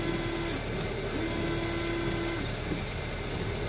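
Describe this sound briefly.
Windshield wipers sweeping back and forth across a wet windshield on freshly fitted AERO Voyager blades, the wiper motor giving a short whine with each stroke over a steady low hum.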